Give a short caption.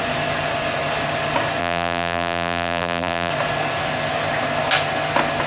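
Steady machine hum and hiss from a small motor-driven appliance.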